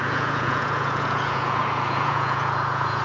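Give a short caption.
Small utility vehicle's engine running steadily as it drives away, a low even hum.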